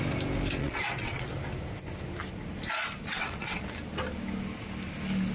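A motorcycle engine running in the background, dropping in level about half a second in. Over it come a few sharp clicks and knocks of metal being handled, the loudest about two and a half seconds in, as the aluminium antenna boom is set in its clamp holder.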